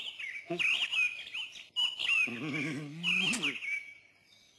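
Small songbirds chirping and twittering in quick, high whistled notes. Midway through, a low wavering hum joins in for about a second.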